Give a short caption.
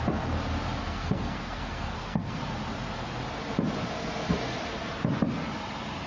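Distant aerial fireworks.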